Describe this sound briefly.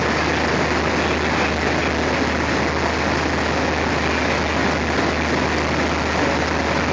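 Diesel locomotive engine idling close by, a loud, steady low drone.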